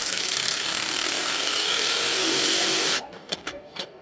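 Cordless drill running steadily for about three seconds, then stopping suddenly.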